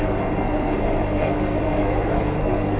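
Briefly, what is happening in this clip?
A steady low hum of a fan or motor, with a few faint clicks and snips of scissors cutting and handling cotton fabric.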